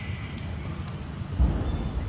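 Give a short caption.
Forest ambience: a steady high insect hum.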